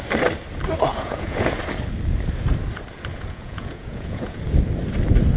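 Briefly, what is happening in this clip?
Mountain bike ridden fast down a rough dirt forest trail: tyres rumbling over dirt and roots while the bike rattles, the rumble swelling and fading with the terrain and broken by sharp knocks.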